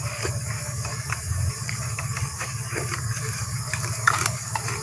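Plastic bag rustling and crackling as it is handled over an open stingless-bee hive box, with scattered clicks and a steady low hum. One louder crackle comes about four seconds in.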